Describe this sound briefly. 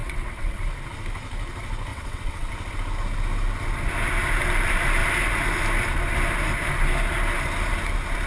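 Off-road motorcycle ridden over a rough rocky trail, heard from a helmet-mounted camera: a steady engine drone and rumble mixed with wind on the microphone.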